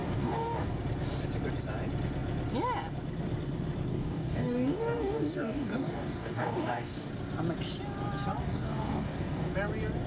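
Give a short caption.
Campervan engine running at low speed while driving, heard from inside the cab as a steady low hum.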